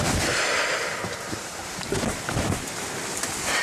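Feathers rustling and wings beating on a just-killed rooster held upside down by its legs, the reflex flapping that follows killing, with a few sharp clicks in the middle. The rustling is strongest in the first second and returns near the end.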